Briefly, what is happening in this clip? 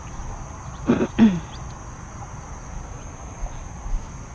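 Steady high-pitched drone of crickets, with scattered knocks and clunks of the kayak and its gear being handled.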